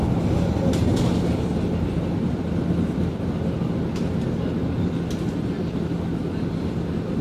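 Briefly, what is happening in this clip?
Inside a Scania city bus.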